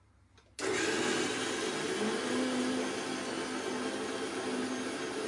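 Electric kitchen mixer grinder switched on about half a second in, its motor and blades then running steadily at full speed with a loud whirring hum.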